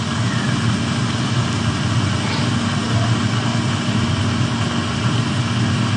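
Electric air fryer running: its fan blowing steadily with a low hum.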